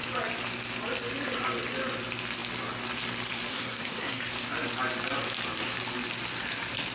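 Sausages with diced onions and green peppers sizzling steadily in a frying pan, with a constant fine crackle of popping fat.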